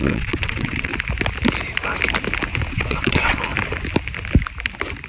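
Rain pattering on a hooded rain jacket close to the microphone: a faint hiss with many irregular small taps.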